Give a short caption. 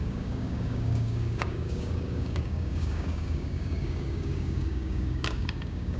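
A car running, with a steady low engine and road rumble and scattered sharp clicks and rattles.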